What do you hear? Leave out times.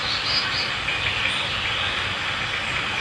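Steady hiss of rain and tyres on a wet road, with a low rumble underneath, and birds giving short high chirps several times.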